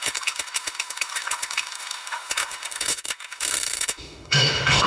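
Steel tines and collets on a steel frame being handled: many light metallic clicks and rattles, then a short hissing scrape and a louder, ringing metal sound near the end.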